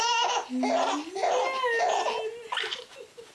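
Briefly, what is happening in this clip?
Infant laughing in a run of short, high-pitched bursts while being tickled.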